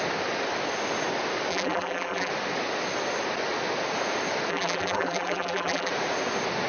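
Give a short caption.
Steady wash of sea water and wind, an even noise without breaks.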